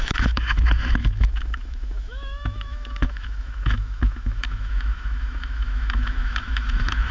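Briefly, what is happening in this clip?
Wind buffeting a pole-mounted action camera's microphone as a rider descends through powder snow, a deep rumble under the hiss of snow.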